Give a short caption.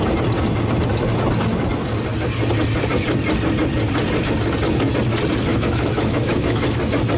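Corris Railway steam locomotive No.7 heard from inside its cab while running along the line: a loud, steady mix of machinery and running noise.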